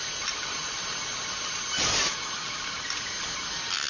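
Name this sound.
glue bottle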